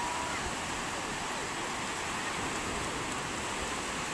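Steady rush of ocean surf breaking and washing on a beach.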